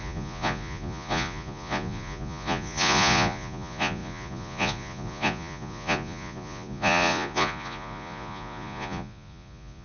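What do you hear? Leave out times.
Canon inkjet printer printing pages: a run of regular clicks and ticks from the paper feed and print-head carriage.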